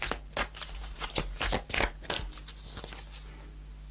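Oracle card deck shuffled by hand: a quick run of card flicks and snaps that stops about two and a half seconds in.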